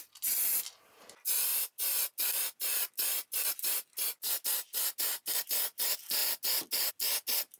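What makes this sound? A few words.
spray can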